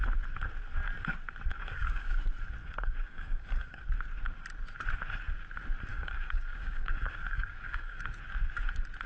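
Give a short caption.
Mountain bike ridden down a rough enduro trail: wind buffeting the camera microphone, tyres rumbling over dirt and rocks, and the bike rattling and knocking over bumps, with a steady high whirr.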